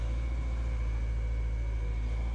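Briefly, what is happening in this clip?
Diesel engine of a Sumitomo SH long-reach excavator running under hydraulic load while it digs mud from the riverbed.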